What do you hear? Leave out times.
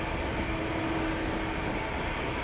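Twin jet engines of a Boeing 777-200ER at low power as the airliner taxis slowly: a steady rumble with a steady hum through it that drops out now and then.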